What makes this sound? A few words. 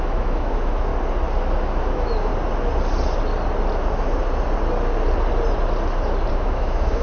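bird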